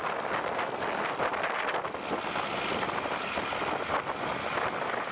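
International DT466 7.6 L inline-six turbo diesel of an applicator truck running as the truck drives slowly past, mixed with wind buffeting the microphone.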